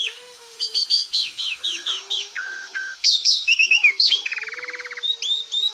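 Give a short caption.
Asian pied starling (jalak suren) singing loudly and almost without pause: a varied stream of rapid chirps, trilled runs and whistles.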